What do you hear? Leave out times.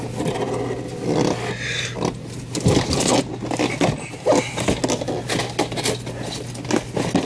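Cardboard box being worked up off a tight styrofoam packing block: repeated irregular scraping and rubbing of cardboard on foam.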